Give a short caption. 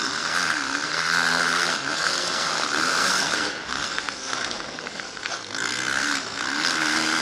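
Motocross dirt bike engine revving hard and easing off again and again as it is ridden round a dirt track, the pitch climbing and falling with each burst of throttle.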